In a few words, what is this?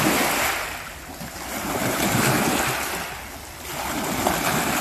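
ocean waves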